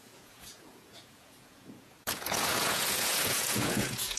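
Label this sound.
plastic sheet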